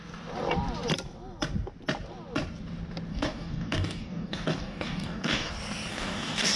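Paintball markers firing single shots: about ten sharp pops spaced irregularly, the loudest about a second in.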